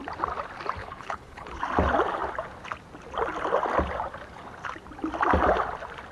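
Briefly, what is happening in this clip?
Kayak paddle strokes in the water.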